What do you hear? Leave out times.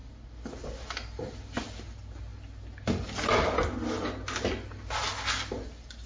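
Plastic printer parts being handled and lifted out of foam packaging.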